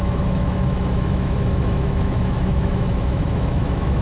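Steady engine and road rumble of a vehicle driving at highway speed, heard from inside its cab.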